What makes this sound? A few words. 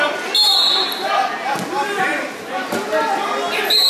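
whistle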